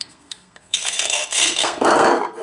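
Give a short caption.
Velcro tearing apart as a plastic toy knife cuts through velcro-joined plastic toy fruit.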